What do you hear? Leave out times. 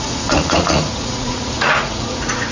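Chopped garlic sizzling in melted butter in a non-stick wok.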